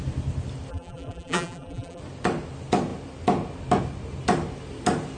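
Meat cleaver chopping chicken into pieces on a chopping block: seven sharp chops, about two a second after the first.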